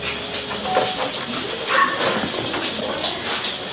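Seven-week-old poodle puppies playing, with small scuffles and a couple of short, high whimpers about one and two seconds in.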